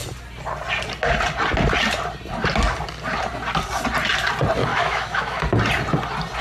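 A long metal spoon stirring sticky sourdough dough in a large plastic mixing bowl: irregular scraping, with sharp knocks of the spoon against the bowl about a second in and again near the end.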